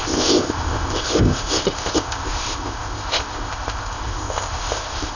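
Steady low outdoor rumble with scattered light knocks and rustles, and one louder thump about one and a half seconds in.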